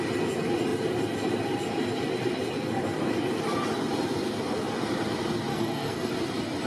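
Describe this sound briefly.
Narrow-gauge Zillertalbahn train carriages running along the track, heard from aboard: a steady rumble and rattle of wheels on rails.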